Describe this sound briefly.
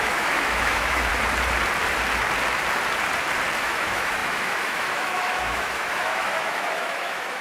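Concert audience applauding after the final chord of a symphony performance.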